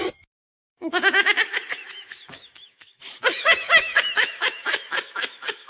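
A person laughing in quick, repeated ha-ha bursts, in two long runs: the first starts about half a second in, the second, louder one about three seconds in and trailing off near the end.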